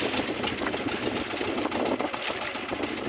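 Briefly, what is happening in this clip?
A boat's engine running steadily.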